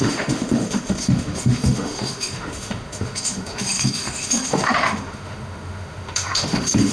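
A large dog moving about on a rubber-matted floor, its paws padding softly and its collar tags jingling in short bursts, with louder moments about five and seven seconds in.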